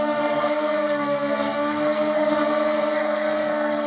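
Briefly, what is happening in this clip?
Three propellers of a large 9 kg tricopter-style model UAV humming steadily in a low hover, with several tones whose pitch wavers up and down as the motors keep correcting. The wavering goes with a hover that has no stability.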